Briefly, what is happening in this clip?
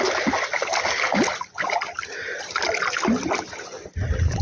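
Hooked carp splashing and thrashing at the water's surface as it is played in to the bank, in irregular splashes.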